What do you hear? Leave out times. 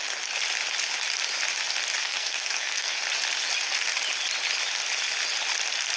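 Steady rain falling on a bed of wet fallen leaves: an even hiss made of countless small drop ticks.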